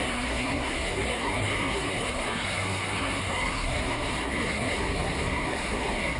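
Racing powerboat's engine running flat out, heard from on board over the rush of water and wind against the hull.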